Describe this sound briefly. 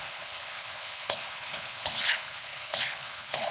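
Minced beef and onion sizzling in a frying pan, with a slotted metal spatula scraping and clacking against the pan as the meat is stirred and turned.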